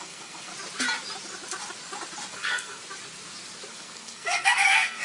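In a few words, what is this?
chicken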